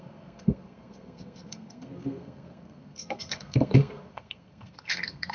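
Scissors snipping thin plastic from a yogurt container, quiet crisp cuts with a cluster of crunches around three and a half seconds in. Near the end, light clicks and rattles as a metal dial combination padlock is handled.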